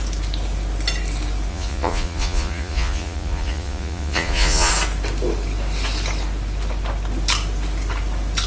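A person chewing a bite of salted herring on rye bread with caper dressing: scattered soft, wet mouth clicks and smacks, with a longer wet sound about four and a half seconds in as the sandwich is brought back to the mouth.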